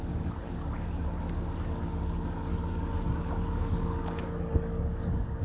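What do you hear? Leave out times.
A pontoon boat's motor runs with a steady hum, under wind rumble on the microphone and water rushing past the boat.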